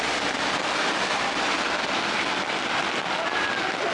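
Heavy rain falling on a wet street and pavement: a dense, steady hiss.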